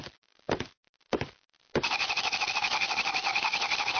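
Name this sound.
footsteps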